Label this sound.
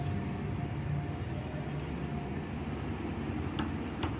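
frying chillies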